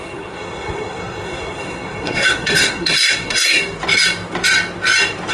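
Metal spoon scraping and clinking against a bowl while scooping sauce, a run of quick strokes about three a second that starts about two seconds in.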